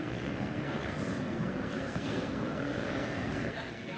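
Motocross bike engines revving up and down as riders race around a dirt track; the sound drops somewhat near the end.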